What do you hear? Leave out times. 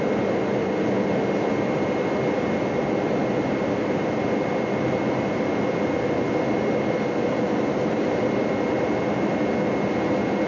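Steady cabin noise of an Airbus A318 airliner descending on approach, heard from a window seat beside the wing: a dense, even rush of jet engine and airflow noise with a thin, steady high whine on top.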